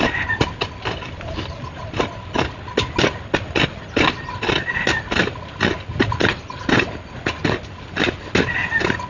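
Short-handled hoe chopping into dry, loose soil: a run of sharp strikes, about two or three a second, sparse at first and closer together from about three seconds in.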